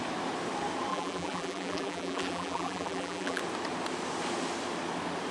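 Nankai 6000-series electric commuter train standing at the platform, its equipment giving a steady rushing hum, with a few faint light clicks.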